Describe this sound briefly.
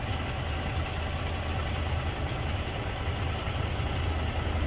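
Union Pacific freight train's diesel locomotives approaching a grade crossing.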